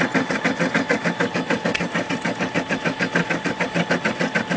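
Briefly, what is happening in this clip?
Brother SE600 sewing/embroidery machine running in embroidery mode, its needle stitching out a design in a rapid, even rhythm.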